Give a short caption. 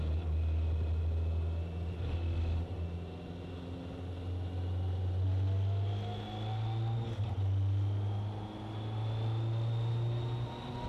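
BMW K1100LT's inline-four engine running on the move, its pitch rising and falling over and over as the throttle opens and closes.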